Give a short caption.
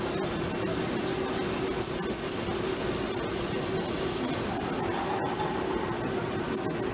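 DAMA GMDC-3100 CNC drilling machine's spindle running as its drill bores into a metal plate: a steady mechanical hum with a constant tone under an even hiss.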